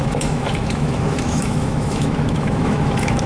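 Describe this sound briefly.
A spoon stirring split peas, vegetables and broth in an Instant Pot's inner pot: steady liquid sloshing with scattered light clicks of the spoon against the pot.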